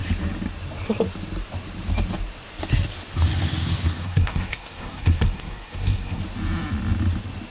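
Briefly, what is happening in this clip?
A cat growling low, mixed with scattered clicks and rustling as the cats shift around.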